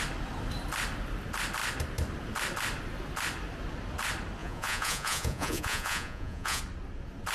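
Footsteps on hard paving and tiles: short scuffing steps at an uneven pace of about one or two a second, with a few duller thuds, over a low steady rumble.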